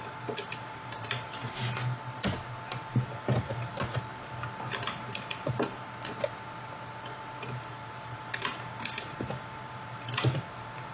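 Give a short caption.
Scattered, irregular clicks of a computer mouse and keyboard, over a faint steady hum.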